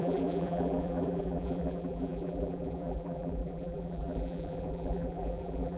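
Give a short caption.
MBTA Orange Line Hawker Siddeley 01200-series subway train running on the rails, a loud, steady rumble of wheels and running gear.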